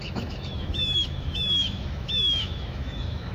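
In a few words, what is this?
aerosol spray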